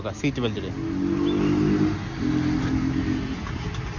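Car engine revving: its note rises and swells for a second or two, dips briefly, then holds steady before dropping away near the end.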